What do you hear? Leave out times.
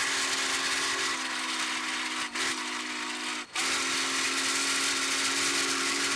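Steady rushing noise of travel at speed.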